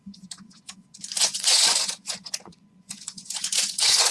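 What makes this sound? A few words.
card pack wrapper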